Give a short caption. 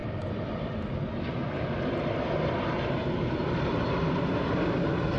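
Jet engines of a Boeing 747-400F freighter on approach.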